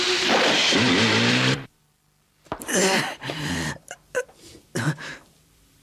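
A motorcycle engine revs hard over heavy rain noise: its pitch rises, holds, then shifts, and it cuts off abruptly about one and a half seconds in. A man then groans and gasps several times in short bursts.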